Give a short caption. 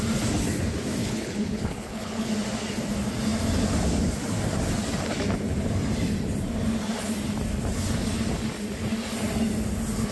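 Freight train rolling past close by: a steady rumble of wheels on rail with repeated clacks over the rail joints.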